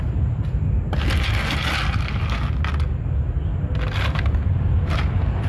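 Crinkling, crackling handling noise of a foam food tray and plastic packaging being set down on paving. There is a longer burst about a second in and two short ones later, over a steady low rumble.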